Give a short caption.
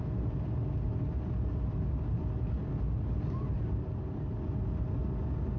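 Airliner takeoff heard from inside the cabin beside the wing: turbofan engines at takeoff thrust, a steady whine of fan tones over a heavy low rumble.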